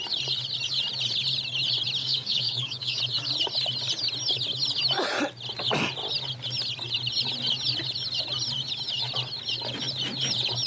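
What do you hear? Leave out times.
A brood of chicks peeping nonstop, many rapid high chirps overlapping.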